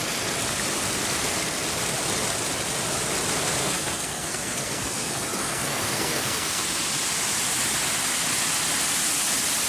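Small waterfall: water pouring over a flat stone ledge and splashing over rocks into a pool, a steady rushing with a slight dip about four seconds in.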